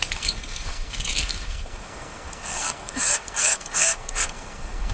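A dog barking several times in quick succession, a little past halfway, over faint scraping and handling of wiring at an electrical box.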